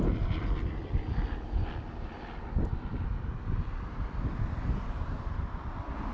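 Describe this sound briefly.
Heavy diesel engine of a Kenworth T880 tri-drive slinger truck running.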